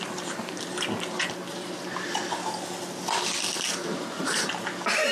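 Boston terrier biting and chewing into a whole watermelon, with scattered sharp clicks of teeth on the rind. Near the end comes a louder, longer sound with a wavering pitch, lasting about a second.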